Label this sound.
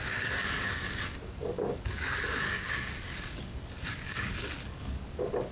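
ice cream scoop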